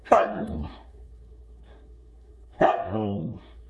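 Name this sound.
dog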